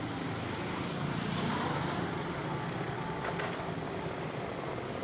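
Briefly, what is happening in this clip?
Road traffic going by, with steady engine noise.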